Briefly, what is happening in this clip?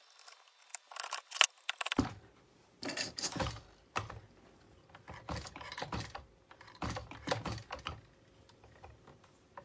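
Hands working on a robot car's metal and 3D-printed plastic suspension parts: irregular clicks, clatters and scraping as the parts are moved and fitted.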